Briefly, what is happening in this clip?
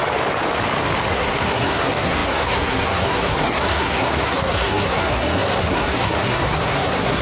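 Many small fountain jets arcing and splashing steadily into a shallow pool.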